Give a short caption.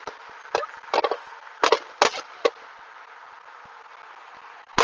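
Aerial firework shells bursting.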